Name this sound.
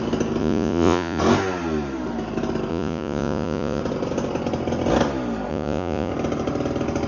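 chainsaw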